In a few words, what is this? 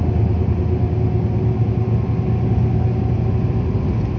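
bus engine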